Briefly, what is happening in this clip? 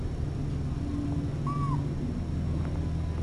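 Two- to three-week-old kittens mewing: three thin, high cries that rise and fall in pitch.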